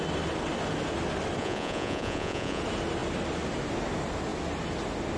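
Delhi Metro train running along the platform and moving off. Its steady rumble carries a faint high whine and slowly fades.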